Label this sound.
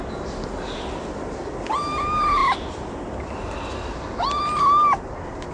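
kitten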